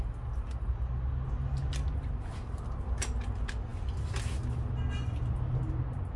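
Scattered light clicks and clinks of metal hand tools and steering parts being handled, over a steady low rumble.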